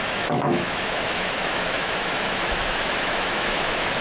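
Steady, even hiss of outdoor background noise, with one brief voice sound about half a second in.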